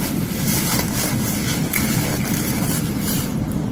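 A person chewing a soft birria taco with the mouth closed: faint, wet mouth clicks and smacks over a steady low hum.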